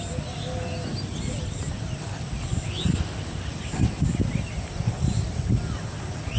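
Steady high-pitched insect drone with a few short rising bird chirps, one about two and a half seconds in and one near the end, and soft low knocks and rustles in the second half.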